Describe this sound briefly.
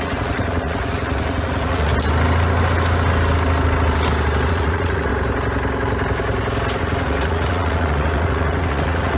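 Golf cart's engine running as it creeps along a rough wooded dirt trail, its low note stepping up and down a few times with the throttle.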